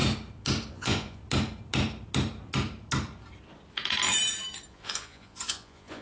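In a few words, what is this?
hammer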